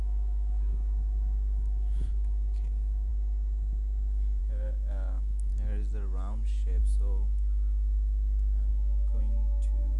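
Steady, strong low electrical hum of the mains type, unchanging throughout. Faint wavering pitched sounds, like a distant voice, come and go about four and a half to seven and a half seconds in.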